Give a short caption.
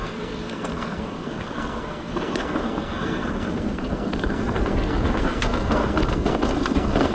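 Mountain bike riding over a rocky, rooty trail.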